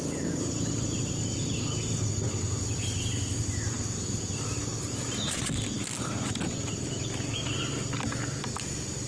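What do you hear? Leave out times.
Steady drone of forest insects with a constant high whine, broken by a few sharp cracks and knocks.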